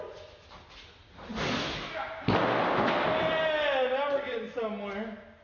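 A heavy steel stair section thrown down onto the floor, landing with a loud crash about two seconds in, followed at once by a loud shout or whoop lasting a couple of seconds.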